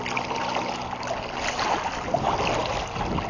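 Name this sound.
kayak paddle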